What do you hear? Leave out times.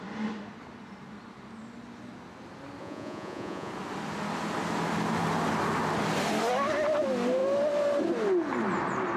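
Sports car engines passing at close range.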